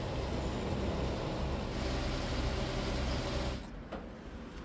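Motorhome engine running under a loud, steady rush of noise. It cuts off suddenly about four seconds in, followed by a couple of faint clicks.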